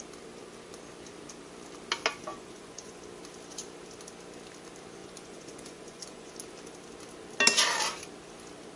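Metal serving spoon clinking against a dinner plate: a quick double clink about two seconds in, and a louder clink with a short metallic ring near the end, over a faint steady hum.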